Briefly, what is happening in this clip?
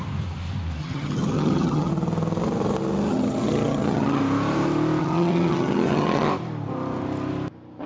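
Holden VH Commodore SS V8 rally car under hard acceleration, its engine note climbing steadily in pitch.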